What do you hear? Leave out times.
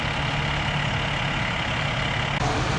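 Fire engines' diesel engines idling with a steady low hum.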